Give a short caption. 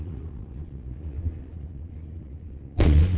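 Aerial firework shells bursting.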